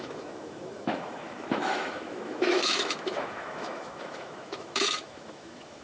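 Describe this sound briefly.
Rifle shots on a firing range.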